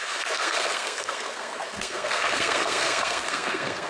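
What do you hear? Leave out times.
Shallow rocky stream running.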